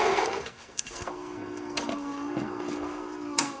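Gaggia Magenta Milk fully automatic coffee machine running with a steady rushing noise that stops about half a second in. A few light clicks follow, with a sharper one near the end.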